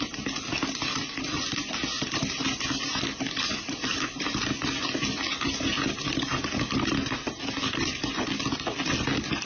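Popcorn popping in a glass-lidded frying pan that is being shaken over the flame. Rapid, irregular pops and clicks mix with kernels rattling against the pan and lid.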